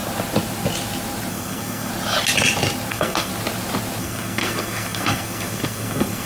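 Hands handling and opening a cardboard trading-card box: scattered light taps and clicks, with a brief rustle about two seconds in, over a faint steady hum.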